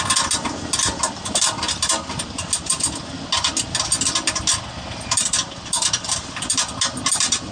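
Ratchet wrench clicking in quick runs of sharp ticks, several a second, as the bandsaw table's mounting bolts are tightened.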